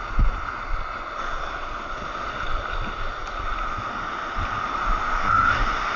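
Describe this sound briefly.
Breaking surf and water washing around a kayak as it is launched through the waves, with wind rumbling on the microphone.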